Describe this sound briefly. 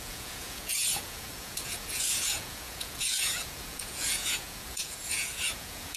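Flat hand file deburring the freshly face-milled edge of a steel block.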